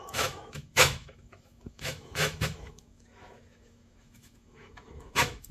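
A few light knocks and rubs from handling the laminated particleboard panels of a flat-pack bookcase: one knock about half a second in, three close together a little later, one more near the end, and quiet stretches between.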